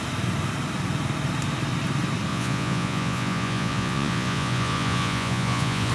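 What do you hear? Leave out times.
Steady low rumble of motor traffic in the background, unchanging throughout.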